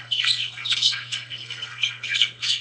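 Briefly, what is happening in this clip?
Budgerigars chirping and chattering, a dense unbroken stream of short high chirps and warbles.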